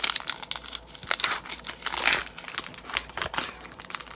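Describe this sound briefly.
Wrapper of an Upper Deck hockey card pack being torn open and crinkled by hand.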